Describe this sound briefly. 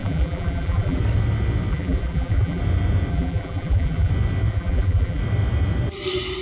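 Liquid nitrogen boiling off with a hiss as it is poured from a thermos onto a concrete floor and over a hand.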